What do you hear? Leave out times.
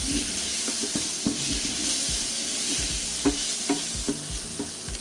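Onions sizzling steadily as they sauté in a saucepan, stirred with a wooden spoon that knocks against the pan now and then.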